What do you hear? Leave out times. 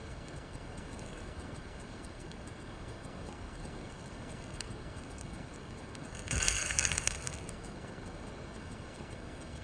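Underwater recording in a stream.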